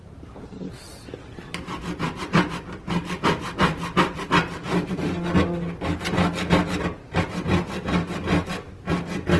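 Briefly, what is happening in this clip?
Rapid back-and-forth scrubbing and scraping on a black enamel gas-range top around a burner, working at burnt-on stains that were left to soak overnight.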